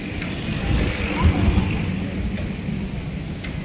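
Outdoor ambient noise: a steady low rumble with hiss, with no distinct event standing out.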